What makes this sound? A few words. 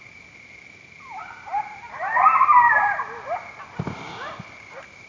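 coyote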